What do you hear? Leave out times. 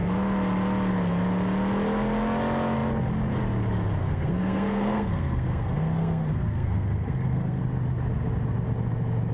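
An IMCA Northern Sportmod dirt-track race car's V8 engine, heard from inside the cockpit. The engine note repeatedly dips and climbs back as the throttle is lifted and reapplied, and holds high on the straights.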